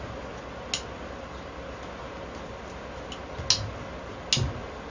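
Bolt of a Marlin lever-action rifle being slid back into the receiver: a few sharp metallic clicks, one about a second in and two more near the end.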